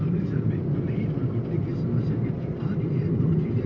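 Steady road and engine rumble of a moving car, heard from inside the cabin.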